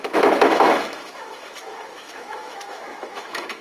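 A man coughing hard in a short fit of several harsh coughs right after drawing on a pipe, a smoker's cough from a sore throat.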